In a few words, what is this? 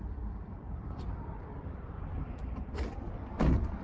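car door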